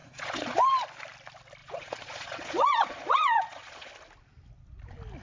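Shallow muddy pond water splashing and sloshing as fish thrash and are grabbed by hand. A few short high-pitched cries, each rising and falling, come over the splashing; they are the loudest sounds.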